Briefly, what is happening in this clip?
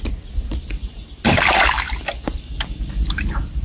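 Water sloshing and dripping.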